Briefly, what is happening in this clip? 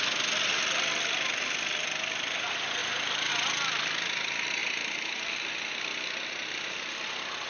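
Several go-kart engines running as a pack of karts goes round the track, their note rising and falling as they pass, over a steady hiss.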